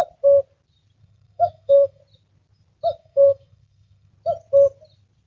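Common cuckoo calling its two-note "cu-coo", the second note lower than the first, repeated evenly about every one and a half seconds, five times.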